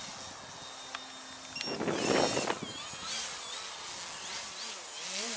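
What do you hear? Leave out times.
Electric motor and propeller of a foam aerobatic RC plane.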